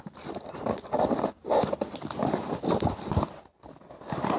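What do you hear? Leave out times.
A cardboard shipping box being cut and torn open, and the packing material inside rustled and crumpled in irregular bursts.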